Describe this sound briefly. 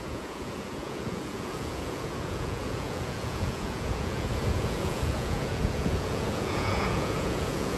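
Fast, turbid Kunhar River rushing over rapids.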